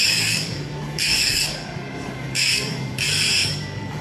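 Fishing reel on a jigging game's rod controller cranked in quick spurts: a rasping whir about half a second long, repeated about five times.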